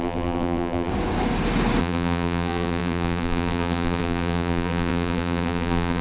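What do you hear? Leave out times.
Northern Ireland Railways CAF diesel multiple units running at the platform: engine drone and wheel noise on the rails.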